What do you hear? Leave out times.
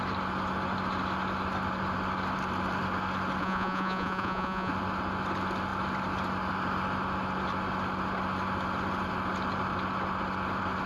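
Tractor-driven wood chipper running with the tractor's diesel engine droning steadily, a continuous mechanical rumble and hum.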